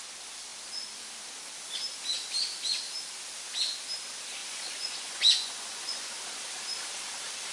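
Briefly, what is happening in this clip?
Rose-ringed parakeet chirping in short, high calls scattered through.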